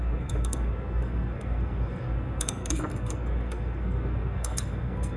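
Glass stirring rod clicking lightly against a glass beaker while stirring a hot baking-soda solution holding aluminium foil and a silver necklace. A few scattered clicks over a steady low hum.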